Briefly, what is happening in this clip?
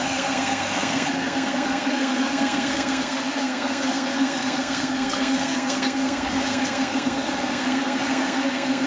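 Miniature steam locomotive No. 24, a 15-inch gauge 2-6-2, standing at the platform with steam hissing steadily from it and a constant humming tone running through the hiss.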